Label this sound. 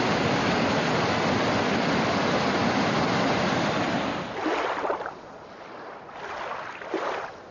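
water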